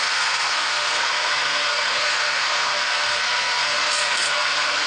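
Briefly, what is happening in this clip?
Steady hiss of a workshop machine running in the background.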